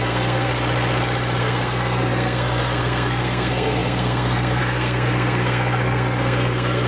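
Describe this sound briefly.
Motor-vehicle engine idling with a steady, even drone.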